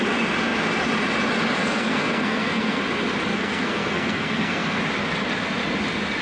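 Passenger coaches rolling past on the track: a steady rumble of wheels and running gear, growing slightly quieter toward the end.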